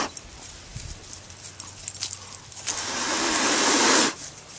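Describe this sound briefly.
A person blowing long breaths into a smouldering tinder bundle to bring the ember up to flame: two long airy blows.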